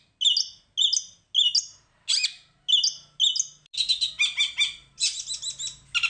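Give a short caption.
Long-tailed shrike (cendet) calling loudly.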